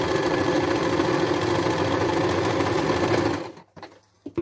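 Domestic sewing machine running steadily as it stitches a seam, stopping abruptly about three and a half seconds in, followed by a couple of faint clicks.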